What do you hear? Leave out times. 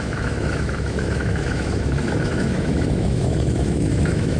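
Street rumble of traffic.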